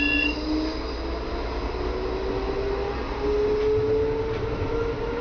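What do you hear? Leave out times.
Bombardier Flexity HermeLijn tram running along street track.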